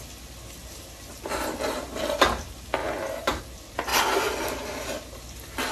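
Diced onion scraped off a flexible plastic cutting mat with a knife into a pot of melted butter, in several rough scrapes with a few sharp taps of the knife against the mat and pot rim. Under it, the butter sizzles steadily.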